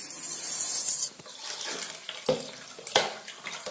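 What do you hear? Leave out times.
Tap water running hard into an aluminium pot of raw rice, stopping and starting a few times.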